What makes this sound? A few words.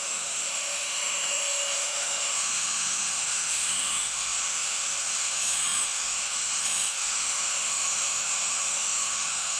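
angle grinder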